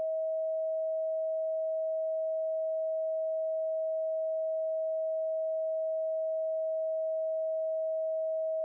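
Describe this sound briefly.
A steady 639 Hz pure sine tone, held at one unchanging pitch and level.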